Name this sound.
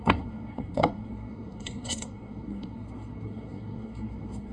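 glue pot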